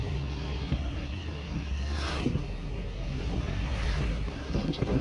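Wind buffeting the microphone over a steady low rumble of road traffic, recorded from a moving vehicle, with a brief rushing hiss about two seconds in.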